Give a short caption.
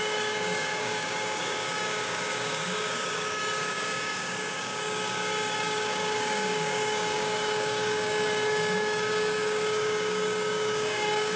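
Compact trim router on a CNC machine running at a steady high whine as its bit mills pockets into a wooden serving platter, the cutting noise of the bit in the wood mixed in. A few short low glides in pitch rise and fall under it.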